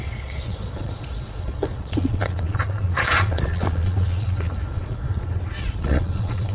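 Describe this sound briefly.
Young goats eating feed pellets from a rubber feed pan: faint, irregular crunching and clicking as they chew and nose the feed. Short, high-pitched chirps repeat in the background, and a low rumble comes and goes.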